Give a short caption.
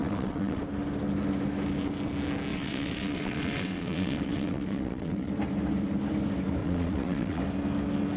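Engines of vehicles moving in a slow line at a steady, even speed, a constant drone with little change in pitch, over a haze of tyre and gravel noise.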